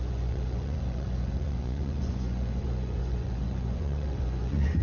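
Steady low electrical hum from the sound system, with a few soft low thumps near the end.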